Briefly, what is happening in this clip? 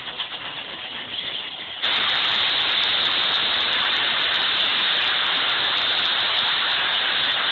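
Steam locomotive Tangmere, a Bulleid Battle of Britain class Pacific, blowing off steam.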